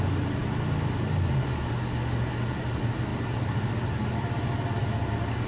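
A steady low hum of background noise, with no distinct events.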